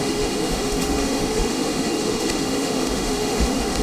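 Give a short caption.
Stovetop kettle heating on a gas stove's burner: the steady hiss and rumble of water heating in the kettle, with scattered small ticks.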